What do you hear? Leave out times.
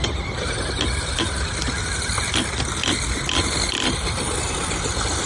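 Two stock Tamiya Grasshopper RC buggies driving on a dirt track.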